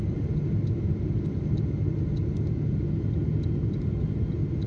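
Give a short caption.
Jet airliner cabin noise on the landing approach, heard from a window seat beside the engine: a steady deep rumble of engine and airflow with faint steady whining tones above it.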